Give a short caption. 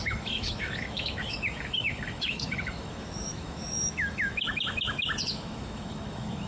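Lesser shortwing (sikatan londo) singing in bursts of quick, high, twittering phrases separated by short pauses.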